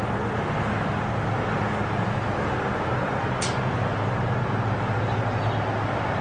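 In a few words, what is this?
traffic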